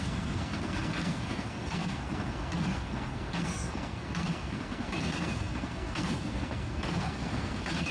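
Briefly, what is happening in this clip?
Intermodal freight train rolling past close by.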